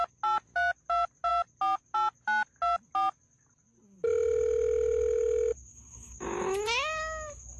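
Telephone keypad dialling tones: about eleven quick two-note beeps in a row. These are followed by a steady phone tone lasting about a second and a half, then a short call that rises in pitch near the end.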